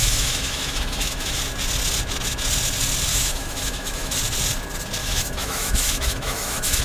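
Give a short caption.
Felt-tip marker tip rubbing back and forth on paper as a shape is coloured in.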